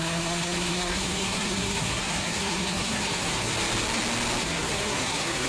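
Mitsubishi 3000GT VR-4's twin-turbo V6 heard loud from inside the cabin as the car accelerates, its pitch climbing slowly, with road and wind noise throughout.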